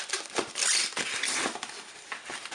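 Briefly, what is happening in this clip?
Rustling and crinkling of a foam wrapping sleeve being pulled off a small boxed NAS unit by hand.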